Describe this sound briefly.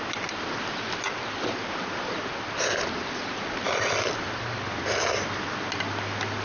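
Eating ramen from a metal pot: short noisy slurps of noodles and broth and a few sharp clicks of chopsticks against the pot, over the steady rush of a river.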